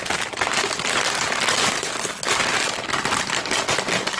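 Foil Panini FIFA 365 2020 Mega Starter Pack bag crinkling as a hand rummages inside it and pulls out the sealed packets and cards, in uneven bursts of crackle.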